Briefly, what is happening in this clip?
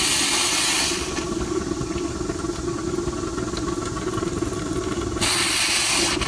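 Steam hissing in four bursts from a 1/8-scale live-steam Shay locomotive's injector as its steam valve is opened.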